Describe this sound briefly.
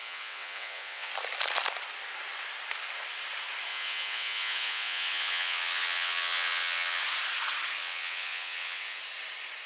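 N-gauge model trains running on the track.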